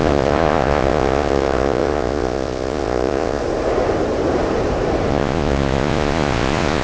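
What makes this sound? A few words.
wind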